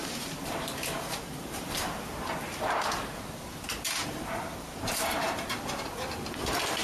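Kittens' claws scraping and gripping on the bark of a wooden cat tree as they climb, in scattered scrapes and knocks about a second apart.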